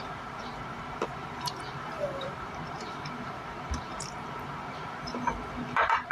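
Close-up eating sounds of someone eating boiled okra and rice by hand: soft chewing and mouth clicks, scattered and irregular, with a short run of louder clicks about six seconds in.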